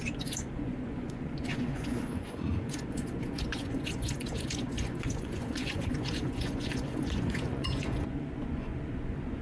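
Fingers mixing a salad of wakame seaweed, cucumber and sliced new ginger in a glass bowl: faint, irregular wet squishing and crisp crackling. It stops about three quarters of the way through.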